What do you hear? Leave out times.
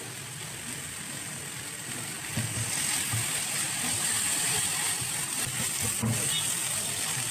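Sweet filling sizzling in a non-stick frying pan as it is stirred and pressed with a wooden spatula, with scattered knocks of the spatula on the pan.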